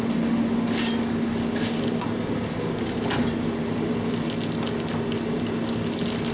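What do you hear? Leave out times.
A steady machine hum runs throughout.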